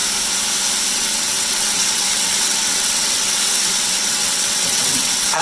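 Steady hiss of mushrooms sautéing in garlic-flavoured oil in a skillet.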